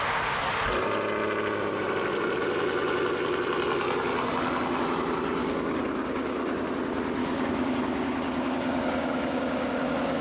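Ford Mustang's engine starting up, catching with a heavy thump about half a second in, then idling steadily and stopping near the end.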